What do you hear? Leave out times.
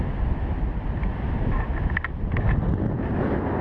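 Wind buffeting an action camera's microphone in paraglider flight: a steady loud rush, strongest in the low end.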